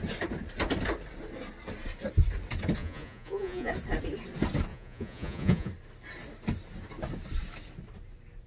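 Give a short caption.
Rummaging out of view.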